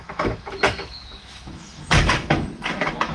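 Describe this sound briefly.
A clatter of knocks, clicks and bangs as a chicken coop door and its fittings are handled.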